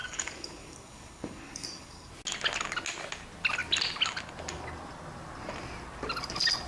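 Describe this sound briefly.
A cat playing with a toy on a wooden floor: irregular taps, knocks and scrabbles of paws, claws and the toy on the floorboards.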